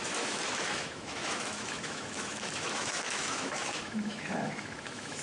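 A thin clear plastic bag crinkling and rustling on and off as small decorations are picked out of it by hand.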